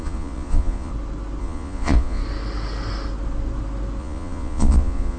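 Two sharp computer-keyboard keystrokes about two and a half seconds apart, with a few fainter key ticks, over a low steady hum. A short soft hiss comes between the two keystrokes.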